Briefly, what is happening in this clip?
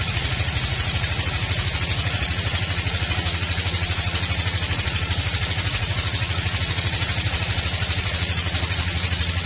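Band sawmill running steadily: a continuous low machine hum with an even hiss over the top.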